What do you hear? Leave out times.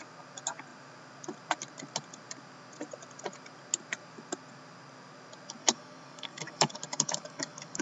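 Typing on a Lenovo laptop's keyboard: irregular keystroke clicks in short runs.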